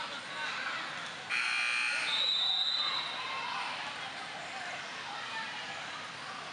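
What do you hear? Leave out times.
Youth basketball game in a large indoor gym: a basketball dribbling on the court amid spectators and players talking and calling out, with short sneaker squeaks on the sport-court floor now and then.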